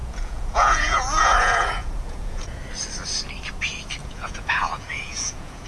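A voice on a short video clip playing through a phone's speaker, loudest about half a second in and broken up after.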